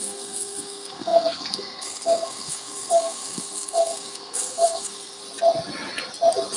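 Surgical patient monitor beeping in time with the anaesthetised dog's pulse: short beeps, all at the same pitch, evenly spaced a little faster than one a second (about 70 a minute). A steady low hum runs underneath and breaks off briefly twice.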